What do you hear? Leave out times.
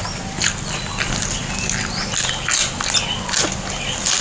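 Close-up eating sounds: a few soft mouth clicks.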